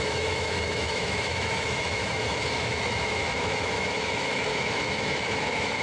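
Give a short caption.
Four Soloviev D-30KP turbofans of an Ilyushin Il-76TD running at taxi power.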